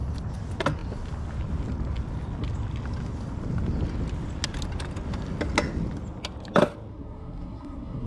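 Mountain bike rolling along a dirt trail: a steady low rumble of tyres and wind on the microphone, with a few sharp clicks and rattles from the bike, the loudest about three-quarters of the way through.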